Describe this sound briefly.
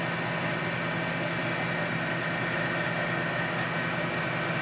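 A steady engine drone, like a vehicle idling, holding one constant pitch with a low hum under it.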